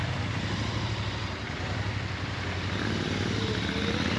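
Royal Enfield Interceptor 650's parallel-twin engine running through its stock exhaust, a steady low exhaust note heard from the rider's seat, with road and wind hiss over it.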